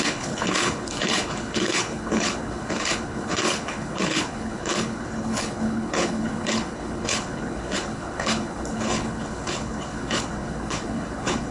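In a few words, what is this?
bag crinkling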